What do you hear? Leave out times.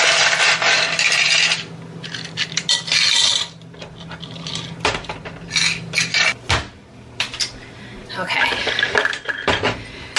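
Kitchen handling sounds: rummaging and clattering bursts with sharp clinks of glassware, a jar and utensils as drink ingredients and a measuring spoon are set out on the counter.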